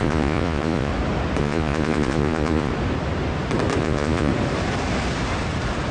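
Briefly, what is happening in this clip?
Aerial fireworks crackling and popping in quick strings of sharp cracks, over a steady loud background noise.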